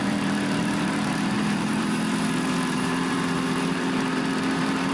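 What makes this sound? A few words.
car engine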